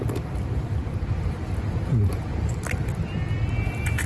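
A raw egg cracked and dropped onto rice in an aluminium mess tin, heard as a few short taps and clicks. A short, low, falling sound comes about two seconds in, and just after three seconds a beagle gives a thin, high whine lasting about a second.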